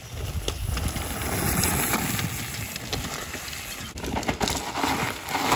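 Mountain bike rolling over a dry dirt trail, its tyres crunching on the ground, with a few sharp knocks and rattles as it goes over bumps.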